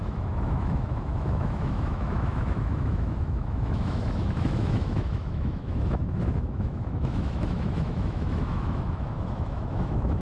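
Wind buffeting the microphone over a steady low rumble of road noise from a car driving along a highway.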